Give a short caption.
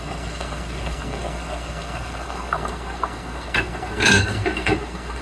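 Hot oil bubbling and sizzling as breaded chicken slices and potato fries deep-fry, with several short metal clinks and knocks from utensils against the pans.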